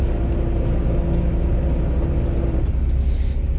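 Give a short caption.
Fishing boat's engine running with a steady low rumble and a steady hum over it.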